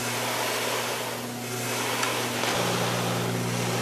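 Coffee roasting machinery running: a steady whooshing blower noise over a low electrical hum, the hum changing about two and a half seconds in.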